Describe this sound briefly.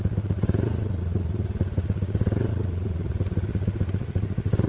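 Yamaha Crypton 135's single-cylinder four-stroke engine idling while the bike stands still.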